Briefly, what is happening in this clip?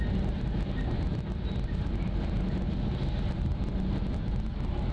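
Running noise of a train at speed, heard from inside the passenger car: a steady, loud rumble of wheels on the track.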